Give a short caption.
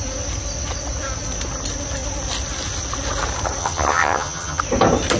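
Insects buzzing with one steady high-pitched tone.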